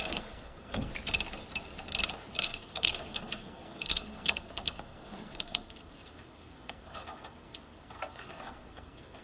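Irregular metallic clicks and ticks from a hand tap being worked and backed out of a freshly threaded 1/4" NPT port in a cast Saginaw power steering gearbox housing. The clicks come thick for about the first six seconds, then thin out to a few scattered ones.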